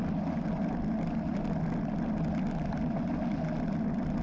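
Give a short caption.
Steady loud rumble of a rigid, unsuspended mountain bike rolling over a gravel and dirt trail, picked up by a camera riding on the bike, with many small clicks and rattles from gravel and trail bumps.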